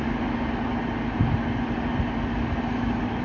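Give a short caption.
Class 150 Sprinter diesel multiple unit's underfloor Cummins diesel engines running steadily at the platform.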